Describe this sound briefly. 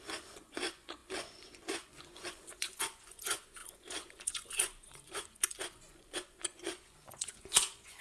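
Close-up mouth sounds of a person chewing a crisp raw white vegetable slice.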